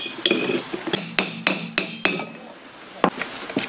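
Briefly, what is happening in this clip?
Rusty parts of a 1972 lathe's carriage and compound rest being taken apart by hand: irregular metal clinks and knocks as pieces are turned, pulled and set down, with stretches of scraping and rubbing in between.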